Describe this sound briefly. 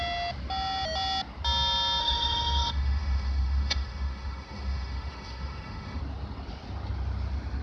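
Freight train of autorack cars rolling over a steel girder bridge with a steady low rumble.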